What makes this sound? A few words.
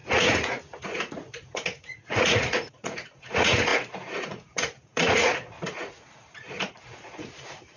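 scooter kick-starter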